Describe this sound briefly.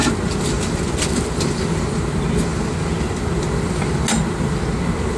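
Honey bees humming steadily from an open hive, with a few brief clicks and knocks of wooden frames being handled.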